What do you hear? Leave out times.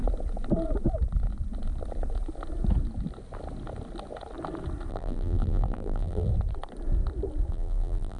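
Underwater water noise picked up by a submerged action camera: a heavy, muffled low rumble with irregular gurgling and bubbling as the snorkeler swims.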